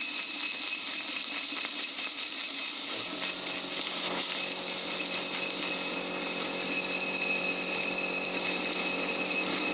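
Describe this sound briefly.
Compressed air hissing and whistling from a blow gun held at the spark-plug hole of a cylinder head, blowing aluminium tapping chips out of the cylinder.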